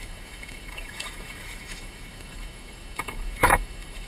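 Kayak paddling on calm water, quiet paddle strokes and water, with one sharp, loud knock about three and a half seconds in, the loudest sound heard.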